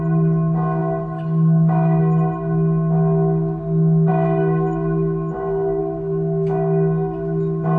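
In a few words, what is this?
church bell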